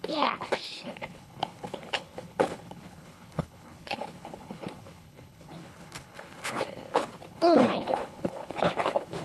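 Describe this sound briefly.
A cardboard LEGO Hero Factory set box handled and pried at, giving many small clicks, crinkles and scrapes as its tape seal holds.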